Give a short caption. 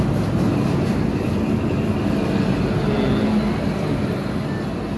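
Steady low background rumble and hiss, with no clear single event.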